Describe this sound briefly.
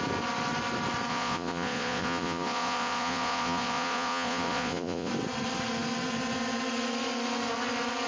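DJI Phantom quadcopter with T-Motor MN2214 920KV brushless motors hovering close overhead, giving a steady propeller whine made of several held tones.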